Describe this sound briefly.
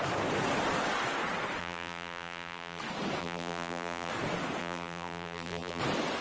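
Ocean surf: small waves breaking and washing up on a sandy beach.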